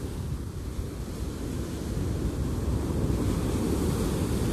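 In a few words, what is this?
sea waves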